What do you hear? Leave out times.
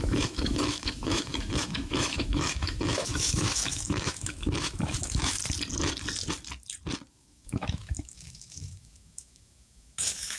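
Close-miked crunching and chewing of sauce-glazed fried chicken: a dense run of crisp bites and chews.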